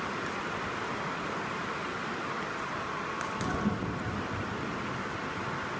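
Steady rushing hiss of ventilation fans in a large badminton hall, with a few sharp clicks of rackets striking the shuttlecock during a doubles rally and a brief louder sound about three and a half seconds in.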